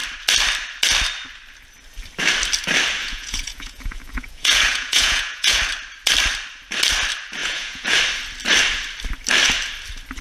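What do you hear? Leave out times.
A shot timer's short high start beep.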